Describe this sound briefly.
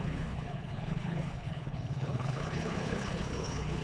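A motor vehicle engine running close by, a steady low hum over street noise.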